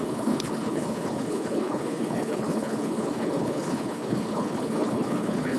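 A heavy engine running steadily at idle, with no hammer blows, and a faint short high squeak about half a second in.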